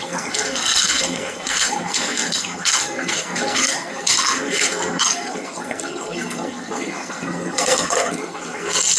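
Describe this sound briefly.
Dry whole spices dropped into an empty aluminium pot.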